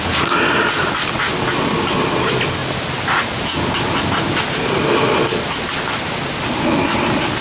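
A marker's felt tip rubbing over colouring-book paper in short, faint strokes, with light scratchy ticks as each stroke starts and ends.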